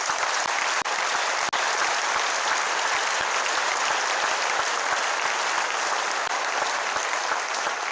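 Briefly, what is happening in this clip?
Audience applauding.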